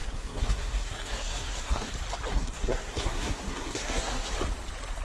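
A dog wading and splashing through a shallow, fast-running stream, its legs churning the water over the rushing flow.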